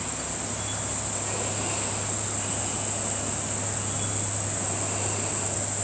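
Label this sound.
insects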